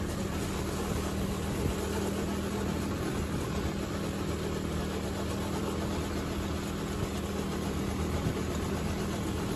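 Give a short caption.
Coleman RTK100 go-kart's small single-cylinder engine, speed governor removed, running steadily while the kart drives along.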